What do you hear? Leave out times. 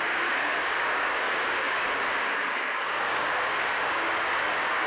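Monster truck engine running loud and steady inside an indoor arena, heard as a dense, unbroken engine noise.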